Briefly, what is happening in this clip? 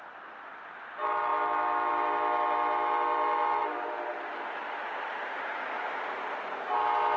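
Approaching train's locomotive air horn sounding three long blasts.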